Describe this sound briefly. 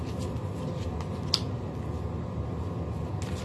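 A deck of tarot cards being shuffled by hand.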